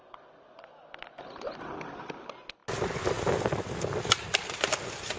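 Skateboard wheels rolling over stone paving with a few light clicks. About two and a half seconds in, a cut brings a much louder rolling noise of a skateboard on wet street, with frequent sharp clacks of the board.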